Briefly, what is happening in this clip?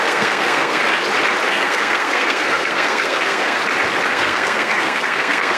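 Lecture audience applauding: steady, sustained clapping from many hands.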